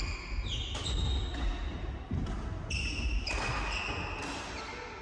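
Badminton rackets striking a shuttlecock several times in a doubles rally, the hits sharp and echoing in a large hall, with shoes squeaking on the wooden court floor between strokes.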